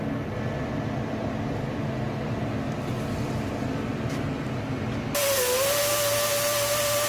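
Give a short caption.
MIG welding arc laying a bead on a steel hydraulic cylinder barrel and flange, a steady crackling hiss.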